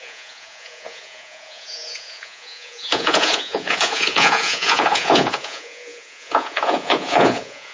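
Plastic fender clips, formed from 3 mm PVC, being handled and pushed onto a wooden gunwale: a string of clicks and knocks beginning about three seconds in, then a second short burst near the end.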